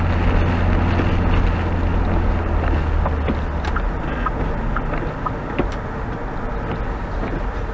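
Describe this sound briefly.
Car driving: a steady low engine hum over road noise.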